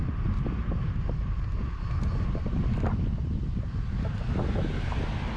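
Wind buffeting the microphone over a steady, loud low rumble, with scattered small clicks and knocks.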